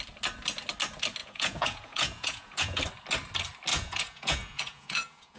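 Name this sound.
bottle jack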